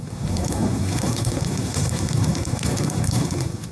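Irregular crackling and rustling over a low rumble, starting suddenly and fading out near the end.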